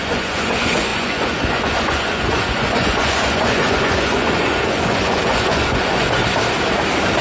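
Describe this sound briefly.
A moving train heard from inside the carriage: a steady running rumble with frequent clicking of the wheels over the rails.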